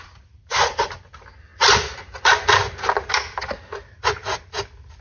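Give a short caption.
Irregular scraping and rubbing as a 3D-printed plastic battery case is worked into a carbon bike frame's down tube.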